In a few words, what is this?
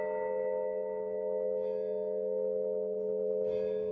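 church bell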